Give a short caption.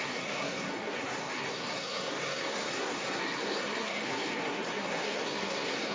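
Steady rushing workshop noise that holds at an even level throughout, with a few faint clicks.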